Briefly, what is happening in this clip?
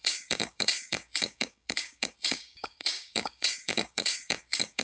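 Vocal beatboxing.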